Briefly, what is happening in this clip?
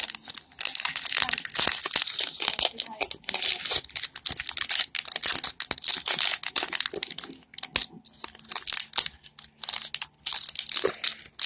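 Foil trading-card pack wrappers crinkling in spells as the packs are handled in the hands.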